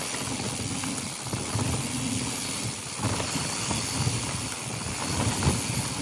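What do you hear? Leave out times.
Mountain bike riding fast on a dry dirt trail: a steady rush of wind on the microphone over the rumble of knobby tyres on dirt and leaves, with the bike rattling and clicking over bumps.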